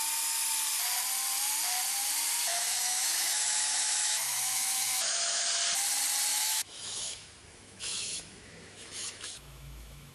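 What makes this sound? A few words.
cordless drill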